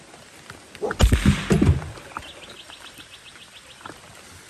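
A single loud thump about a second in, followed by a few softer knocks, then a faint, quick ticking of about ten ticks a second.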